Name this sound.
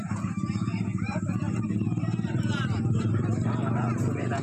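engine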